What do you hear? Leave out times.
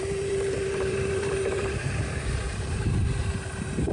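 Radio-controlled rock crawler (Redcat Gen8) crawling over rock. Its electric motor and gears whine in a steady tone under throttle, stronger in two stretches.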